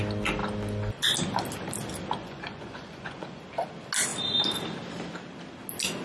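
Metal spoon and fork clinking and scraping against a ceramic bowl while scooping rice: scattered light clicks, the loudest clink about four seconds in ringing briefly.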